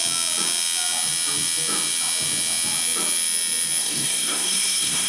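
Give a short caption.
Electric tattoo machine running steadily with a high, even buzz while lining an outline.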